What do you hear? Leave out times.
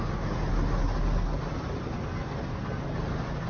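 Motorbike and street traffic running steadily in city traffic.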